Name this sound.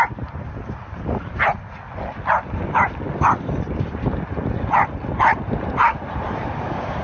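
dog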